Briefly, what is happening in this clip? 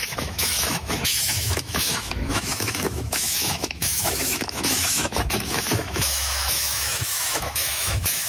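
Plastic-wrapped tissue packs and toilet paper rolls crinkling and rustling as they are handled and set on a shelf, with many small crackles and soft knocks.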